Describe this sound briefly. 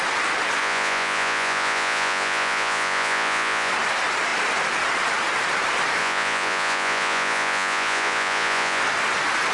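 Large concert-hall audience applauding.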